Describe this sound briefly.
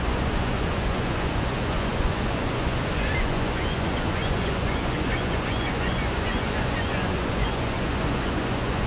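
Steady, even rushing noise of outdoor ambience.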